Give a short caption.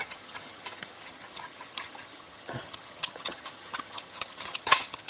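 Golden hamster's claws scratching and tapping on the metal floor and sides of a tin: irregular light clicks.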